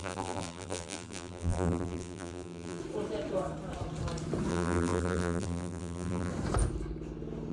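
Dogs and a person moving from a tile floor outside: claws clicking and footsteps, with handling noise and a sharp knock about two-thirds of the way through.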